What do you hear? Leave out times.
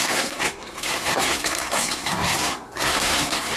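Plastic courier mailer bag rustling and crinkling as it is wiped down and handled.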